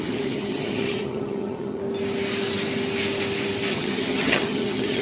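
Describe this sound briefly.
Charcoal scraping and rubbing across a large sheet of paper in long strokes.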